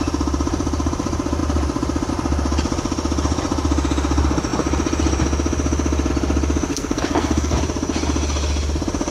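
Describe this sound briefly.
Garbage truck's engine and hydraulics working at the curb.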